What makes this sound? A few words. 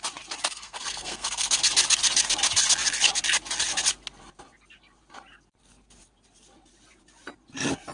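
hand sanding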